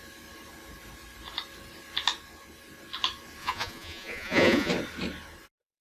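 Separate clicks of keys being pressed on a grandMA1 lighting console, four or so over a few seconds, with a faint steady electrical hum beneath. Near the end comes a louder rustling burst, then the sound cuts out for about a second.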